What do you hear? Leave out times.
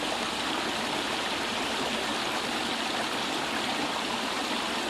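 Water pouring steadily out of a drainage pipe into a canal, a constant rushing splash, with a few short clicks over it.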